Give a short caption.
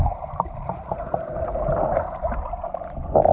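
Muffled underwater sound of snorkelling: a dull steady hum of water with gurgling and occasional knocks.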